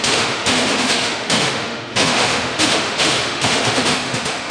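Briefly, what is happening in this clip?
Percussion ensemble drumming on trash cans with drumsticks: a dense, fast clatter of sharp strikes with regular louder accents.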